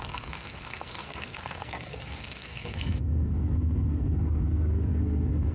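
Battered striped bass frying in oil in a cast-iron pan, a dense crackling sizzle that cuts off about two and a half seconds in. A louder low rumble with a steady low drone follows, and through it a faint wail rises slowly and then falls.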